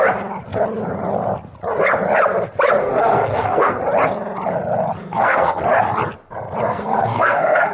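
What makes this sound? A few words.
dog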